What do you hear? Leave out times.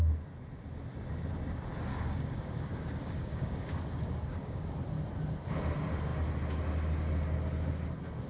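Volvo B7R coach heard from inside the cabin: the steady low drone of its diesel engine and road noise while driving.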